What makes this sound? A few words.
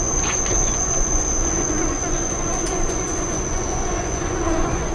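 insect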